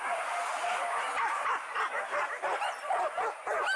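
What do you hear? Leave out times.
Pack of hunting dogs barking and yelping without pause, many voices overlapping.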